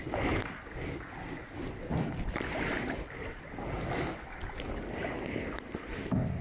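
Kayak paddle strokes in calm water, a swell of splashing about every two seconds, with a sharp knock about six seconds in.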